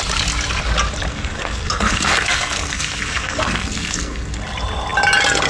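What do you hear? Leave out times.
Icy water scooped with a stainless steel pot from a chest-freezer ice bath and poured over a man's head, again and again, splashing and trickling back into the ice.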